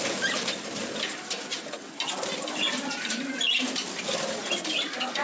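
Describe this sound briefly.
Pet budgies fluttering and flapping their wings.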